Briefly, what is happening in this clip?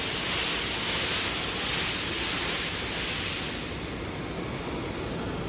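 C58 steam locomotive starting a train.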